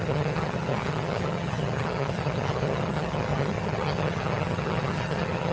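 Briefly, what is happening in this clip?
Budd-built R32 New York City subway cars running past on the track: a steady rumble of the train in motion, with no horn, braking or distinct clanks.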